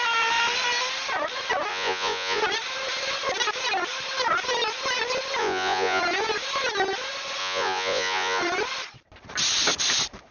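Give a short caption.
Wooden table-top edges being sanded: repeated rubbing strokes with a wavering squeak for the first part.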